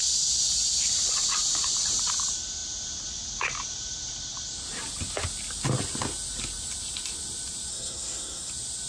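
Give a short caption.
Soft clicks and light crinkles of a folded-paper crown being handled as small bead flower decorations are pressed onto it, over a steady high hiss.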